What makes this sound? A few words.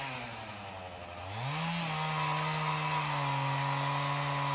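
chainsaw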